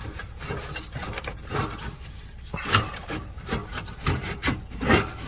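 A diesel exhaust brake unit being worked loose and pulled out of its exhaust pipe: metal parts scraping, rubbing and knocking against each other in irregular strokes.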